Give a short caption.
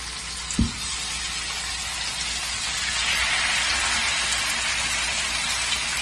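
Onion and garlic frying in olive oil in a pan.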